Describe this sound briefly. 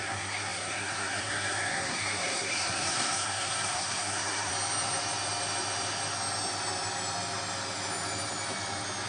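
Hotpoint WF250 front-loading washing machine in a short spin burst.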